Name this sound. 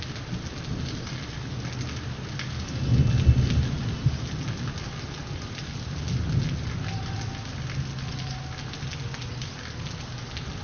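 thunderstorm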